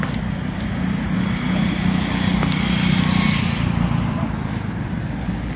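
A motor vehicle's engine rumble swells over about three seconds and then fades as it passes.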